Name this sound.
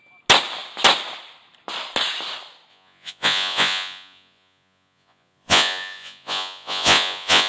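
pistol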